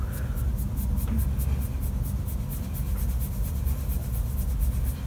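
Fingertips tapping and rubbing a cream blush serum into the cheek to blend it out: faint, quick scratchy taps, several a second, over a steady low hum.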